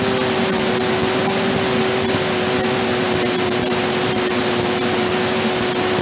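Steady hiss with a faint, unchanging hum beneath it: a Kitfox light aircraft's cockpit during a landing approach, the engine's drone muffled down to a low even tone.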